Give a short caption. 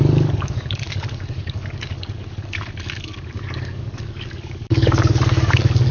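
Hands splashing and squelching through shallow muddy water, with many short wet splashes and trickles.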